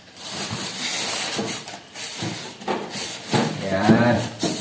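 Plastic packaging wrap rustling and crinkling as it is handled and pulled off a boxed range hood, with a voice briefly near the end.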